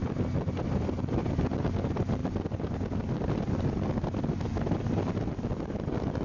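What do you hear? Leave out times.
Steady wind rush on the microphone over a touring motorcycle's engine and road noise while riding at speed.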